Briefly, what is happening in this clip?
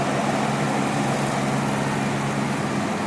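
A heavy engine running steadily at an even pitch.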